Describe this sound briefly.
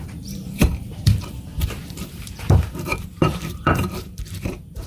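Stone pestle (ulekan) knocking and scraping in a stone mortar (cobek): irregular thuds as tomato is crushed into raw sambal with shallots, garlic and shrimp paste.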